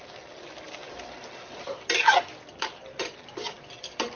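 A cooking utensil stirring chicken pieces in a frying pan to mix in the newly added oyster sauce, scraping and knocking against the pan about twice a second from a little past one and a half seconds in. Under it is a low, steady sizzle from the simmering pan.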